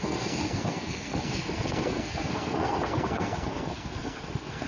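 Wind buffeting the phone's microphone over the rush of sea surf breaking on rocks, a steady rough noise that swells a little around the middle.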